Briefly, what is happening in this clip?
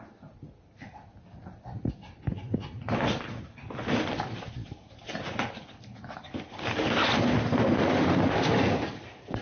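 A Shih Tzu puppy playing in a pop-up mesh tent.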